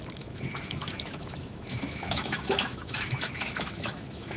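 Water lapping and trickling against a small wooden boat's hull, with drips and small splashes close by as a handline is jerked in the water.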